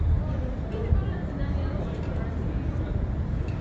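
Indistinct voices of people talking over a continuous low rumble.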